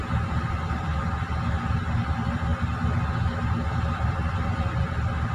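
Excavator's diesel engine running steadily, with a low, fluttering rumble.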